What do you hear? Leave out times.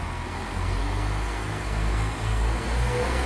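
NIR Class 4000 CAF diesel multiple unit pulling out of the station.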